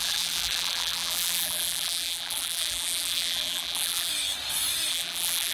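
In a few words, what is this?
angle grinder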